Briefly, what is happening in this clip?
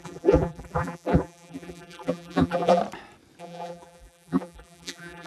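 Close-miked gulping of iced soda.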